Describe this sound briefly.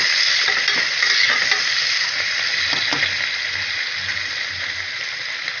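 Onions, green chillies and tomatoes sizzling and bubbling in an aluminium pressure cooker: a steady frying hiss that slowly fades over the stretch.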